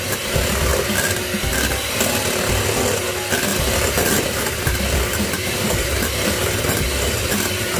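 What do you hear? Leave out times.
Electric hand mixer running, its beaters whisking eggs in a stainless steel bowl.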